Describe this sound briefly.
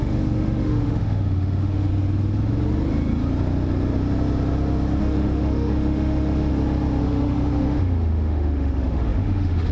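ATV engine running steadily under way on a rough dirt trail.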